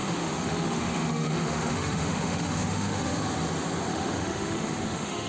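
Tanker truck pulling a tank trailer driving past, its engine running steadily under a continuous wash of road and traffic noise.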